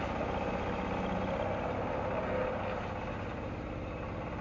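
Single-cylinder diesel engine running steadily, driving a wood hammer mill crusher. It drops a little in loudness about halfway through.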